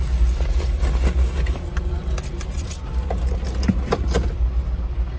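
Rustling and scattered light clicks of small objects and a phone being handled inside a car, over a steady low rumble.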